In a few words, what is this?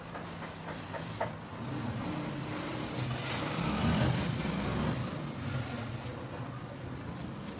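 vehicle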